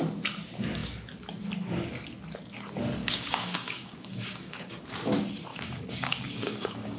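Close-miked chewing of a crispy fried-chicken burger, with wet lip smacks and clicks and a few low closed-mouth hums.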